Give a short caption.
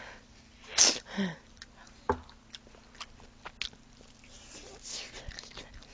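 A person eating spicy fried chicken: soft chewing and small mouth clicks.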